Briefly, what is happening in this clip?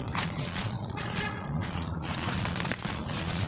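Dry leaf litter crackling and rustling in scattered sharp clicks as a macaque moves and walks over it, over a steady high-pitched hiss.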